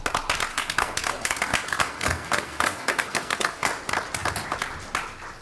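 Audience applauding: many hands clapping at once, starting abruptly and tapering off near the end.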